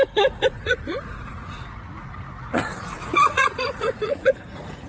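A woman giggling in quick, high-pitched bursts, twice, with a single knock between them.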